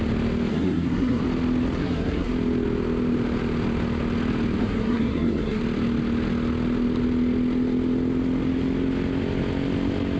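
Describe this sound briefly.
Briggs & Stratton LO206 single-cylinder four-stroke kart engine at race pace, heard on board.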